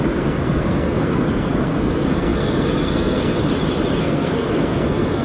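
A steady, low rushing noise with no breaks, like the texture of an ambient sound-art piece; a faint high thin tone rises out of it for a couple of seconds mid-way.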